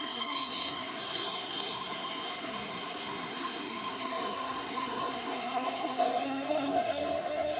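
Keihan 13000-series electric local train running past on the track. Its motor whine rises steadily in pitch through the second half, and steady high tones run underneath.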